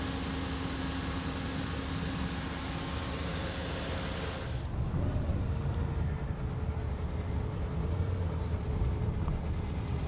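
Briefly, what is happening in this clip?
Classic cars driving past with a steady low engine and exhaust rumble.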